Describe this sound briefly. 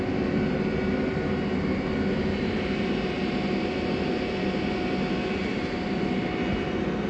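Steady machine hum with several faint whining tones, unchanging throughout.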